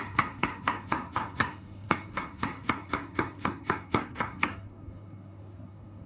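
Chef's knife quickly slicing green peppers into rings on a wooden cutting board: regular knife strikes about four a second, with a brief break about one and a half seconds in. The chopping stops about four and a half seconds in.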